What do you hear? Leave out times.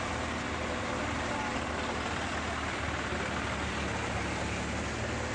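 Diesel tractor engines running steadily at an even, unchanging speed: a constant low hum with no revving.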